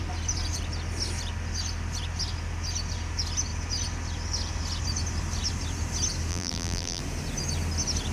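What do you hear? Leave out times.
A chorus of small birds chirping rapidly, many short high calls overlapping, over a steady low hum.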